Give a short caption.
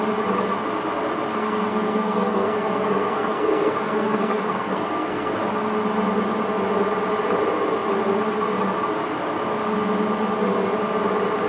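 Metal shaper cutting a vise jaw with a Momax Super Cobalt high-speed-steel cutter.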